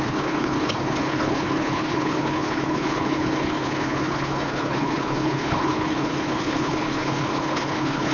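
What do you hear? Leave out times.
Steady machine hum of kitchen equipment, with light clicks and scrapes from a metal palette knife spreading whipped cream on a waffle.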